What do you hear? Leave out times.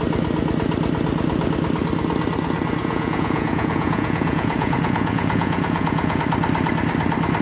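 Single-cylinder diesel engine running steadily, belt-driving an FFC-series flour mill, with a rapid even knock from its firing strokes.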